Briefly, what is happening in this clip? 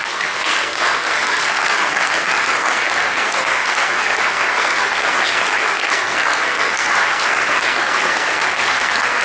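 Audience applauding.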